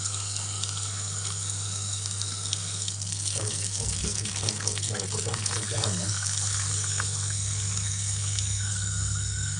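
Mixer tap running a thin, steady stream of water into a ceramic washbasin, over a steady low hum.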